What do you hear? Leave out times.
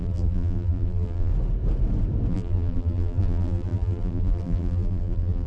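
Mazda RX-8's two-rotor Renesis rotary engine on a track lap, revving up and easing off several times as it pulls through the gears, over a heavy rumble of road and tyre noise. A few sharp clicks stand out.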